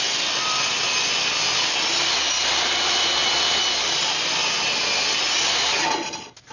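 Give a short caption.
Table saw cutting through a block of wood, its low-set blade taking a long strip off the block.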